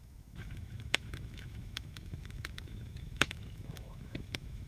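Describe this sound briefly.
Low, quiet outdoor background with a few faint thin bird whistles.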